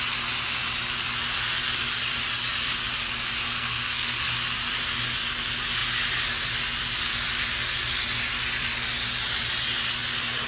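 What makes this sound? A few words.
hose nozzle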